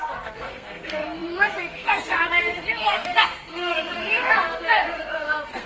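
Close voices of people talking and chattering, with the loudest stretch in the middle.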